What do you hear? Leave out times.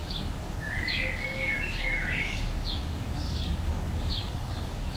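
Forest birds calling.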